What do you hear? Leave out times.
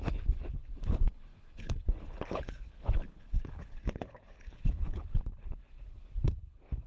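Kayak paddling on a lake: the paddle dipping and splashing in the water, with many sharp knocks and clicks and wind rumble on the microphone.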